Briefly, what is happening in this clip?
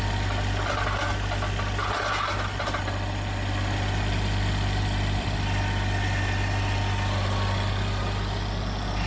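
Compact tractor's engine running steadily while its front loader and pallet forks lift a large tractor tire, with a few sharp knocks along the way.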